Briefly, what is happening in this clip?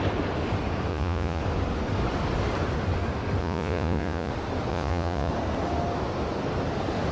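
Surf washing in over a shallow rocky reef shore, a steady wash of waves and foam, with wind buffeting the microphone.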